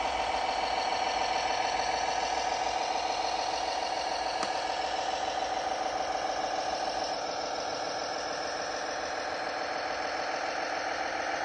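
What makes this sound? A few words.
RC tractor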